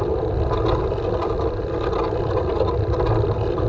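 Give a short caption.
Steady rush of wind on a handlebar-mounted camera's microphone, with road rumble from a road bicycle rolling on asphalt.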